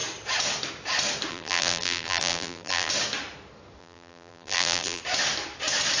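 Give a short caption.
Crosman Game Face GF460 airsoft rifle, a metal-gearbox electric gun, firing at a target.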